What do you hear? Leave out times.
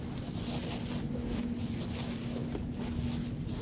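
Clear plastic stretch wrap crinkling and rasping in irregular bursts as it is pulled and peeled off a wrapped engine block.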